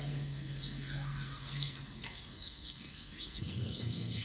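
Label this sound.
birds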